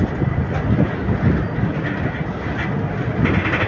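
Freight train of covered goods wagons rolling past at speed: a steady rumble of steel wheels on rail, with a run of wheel clatter near the end.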